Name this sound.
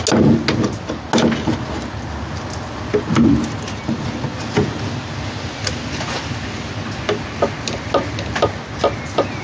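ratchet wrench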